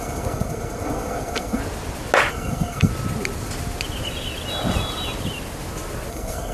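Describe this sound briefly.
Sharp hand claps during prayer at a shrine.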